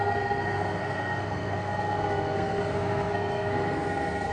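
Runmaster RUN 330x1000RR tool-room lathe running, a steady mechanical hum with a high whine over it.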